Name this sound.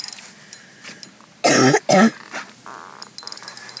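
cough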